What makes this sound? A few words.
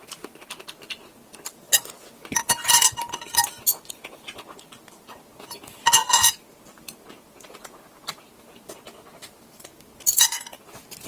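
cutlery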